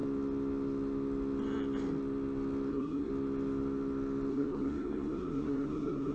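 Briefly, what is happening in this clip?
Honda motorcycle engine running under throttle at highway speed.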